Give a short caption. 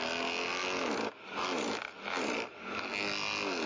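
Garden shredder chewing branches pushed into its hopper.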